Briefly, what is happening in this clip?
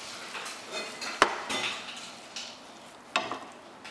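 Herb butter sizzling in a hot frying pan as liquid is poured in.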